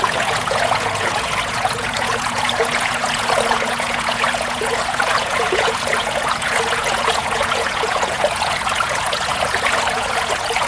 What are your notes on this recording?
Agricultural irrigation channels, Zoom H2n MS+XY